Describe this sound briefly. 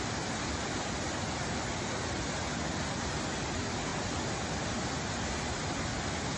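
Mountain waterfall cascading over rock ledges: a steady, even rush of falling water that never lets up.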